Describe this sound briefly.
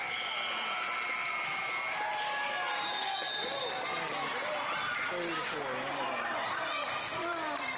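Youth basketball game in a gym: the ball bouncing, sneakers squeaking on the hardwood and voices from the players and crowd.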